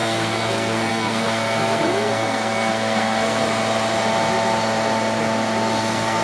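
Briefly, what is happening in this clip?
Steady machine-like hum made of several held tones over a constant hiss, with a faint murmur of distant crowd voices from a busy park.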